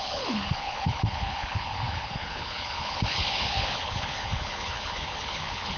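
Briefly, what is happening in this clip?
Hand-held hair dryer blowing steadily with a thin motor whine, drying a wet Pekingese puppy's coat.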